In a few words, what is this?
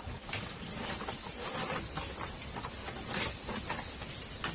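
forest ambience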